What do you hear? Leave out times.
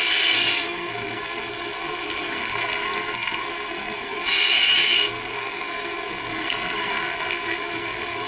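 Scuba diver breathing through a regulator underwater.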